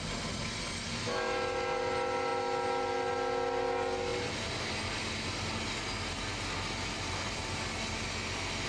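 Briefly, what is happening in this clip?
Freight locomotive air horn sounding for a grade crossing.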